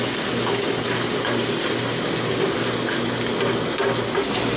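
Food sizzling softly in a nonstick frying pan while a plastic spatula stirs and scrapes it, with a few light taps of the spatula on the pan, the sharpest about four seconds in.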